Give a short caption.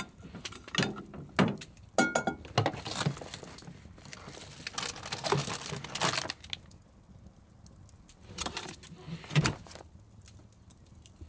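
Wood fire burning in a portable metal fire pit: scattered sharp snaps and clinks from the burning logs over a faint low rumble.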